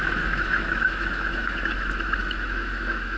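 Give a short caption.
Scuba diver breathing through a regulator, heard underwater through the camera housing.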